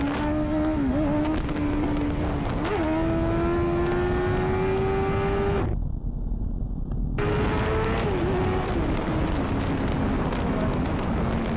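Inline-four sport motorcycle engine running at steady road-cruising revs, with a few brief dips in pitch and a slow rise in revs through the middle. For about a second and a half past the middle the sound goes dull, then the engine note comes back.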